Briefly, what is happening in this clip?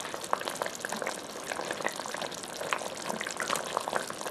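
Chicken curry with potatoes simmering in a cast-iron Dutch oven: a steady bubbling sizzle with many small clicks and scrapes as a silicone spoon stirs through the pot.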